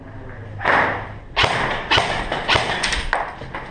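Airsoft gunfire: a duller thud about a second in, then five or six sharp cracks over the next two and a half seconds.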